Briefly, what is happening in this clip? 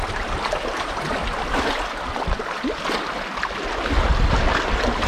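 Small waves lapping and splashing against a kayak hull.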